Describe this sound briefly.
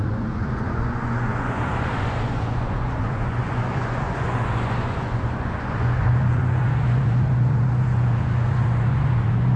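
Car driving with steady engine drone and road noise.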